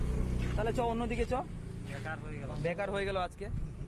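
A motor vehicle's engine hum from a passing car on the road, low and steady, fading out about two seconds in, under people talking.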